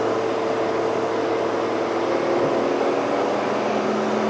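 Mahindra Bolero driving at highway speed, heard from inside the cabin: a steady engine hum over tyre and road noise, the engine note drifting slightly in pitch.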